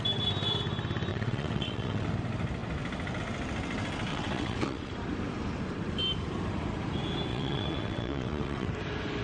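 City road traffic: motorcycles and cars running past on a busy street, a steady traffic noise.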